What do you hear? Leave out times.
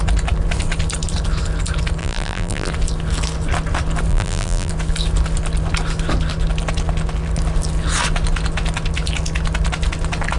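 Close-up eating sounds: a person chewing and biting food, with a few sharp clicks, over a steady low hum.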